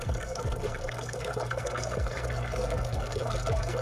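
Water trickling and splashing steadily into an outdoor turtle tub.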